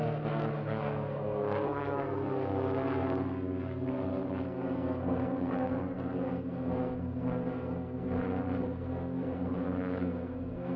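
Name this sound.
propeller aircraft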